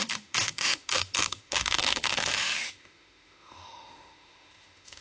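Blue protective plastic film being peeled off a metal nail-art stamping plate: a quick run of sharp crackles, then one long steady peel of about a second that stops abruptly.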